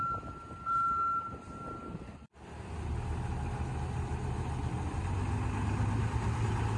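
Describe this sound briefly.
Diesel truck engines running as heavy trucks drive up a steel ramp into a ferry's vehicle deck.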